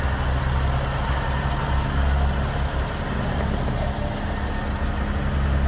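A long-nose semi tractor's diesel engine running with a steady low note as the truck drives slowly past at low speed.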